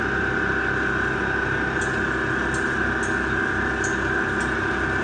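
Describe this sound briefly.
Electric air compressor for a truck's air-bag suspension running steadily: a loud motor hum with a high whine and a few faint clicks.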